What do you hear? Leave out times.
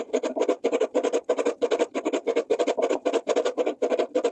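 Coconut flesh being scraped out of a half shell on a bench-mounted coconut grater.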